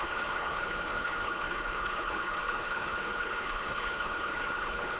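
South Bend 9A metal lathe running steadily with a high, even whine, under power feed while a form tool cuts an internal thread in the bore.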